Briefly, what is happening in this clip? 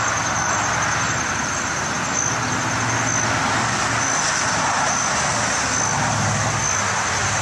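Crickets trilling steadily in a high, rapidly pulsing chorus.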